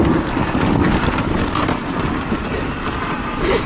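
KTM enduro dirt bike rolling over a rutted, rocky dirt trail: steady tyre and gravel noise with a few sharp knocks from the bike over the ruts, and wind on the microphone.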